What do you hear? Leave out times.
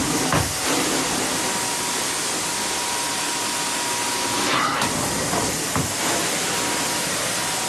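Carpet steam-cleaning wand spraying and sucking as it is drawn across carpet.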